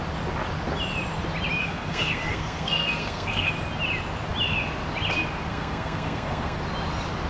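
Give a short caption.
River water rushing steadily.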